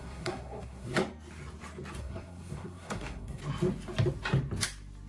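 Screws being undone by hand with a screwdriver from the plastic housing of a cordless vacuum cleaner's turbo brush head: irregular clicks, scrapes and small knocks of screwdriver, screws and plastic.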